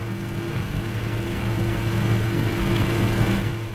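Steady low hum with a faint hiss, slowly growing louder and falling back shortly before the end.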